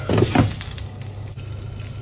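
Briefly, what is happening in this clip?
Crab masala sizzling in a pan while being stirred.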